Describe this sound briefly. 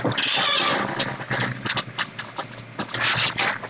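Sheet of painting paper being handled and shifted, rustling and crinkling in short irregular bursts with a few light taps.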